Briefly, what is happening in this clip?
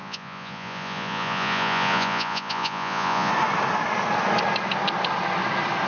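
A road vehicle passing by.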